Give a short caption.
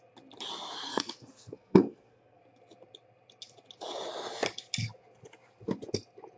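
A sealed trading-card box being cut and opened.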